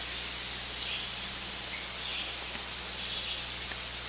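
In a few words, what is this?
bird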